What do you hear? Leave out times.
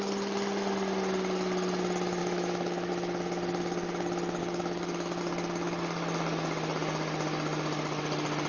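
Walk-behind lawn mower engine running while it picks up fallen leaves into its cloth catcher bag.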